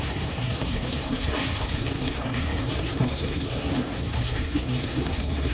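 Water running steadily into the tub of a National NA-733H top-loading washing machine as it fills after being switched on, with a low steady hum under it.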